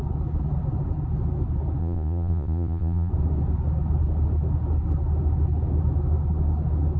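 Steady low rumble of road and wind noise inside a Ford Mustang's cabin at highway speed, picked up by a hand-held phone; it sounds like wind.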